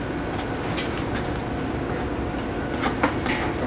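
Battery-operated tin toy robots running together, a steady whirring and rattling of their motors and tin bodies, with a few sharp clicks near the end.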